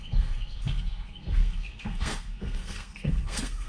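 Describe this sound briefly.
Footsteps and irregular knocks of someone moving about inside an empty school bus and handling its loose seat parts.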